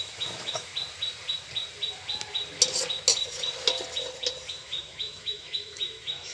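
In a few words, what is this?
bird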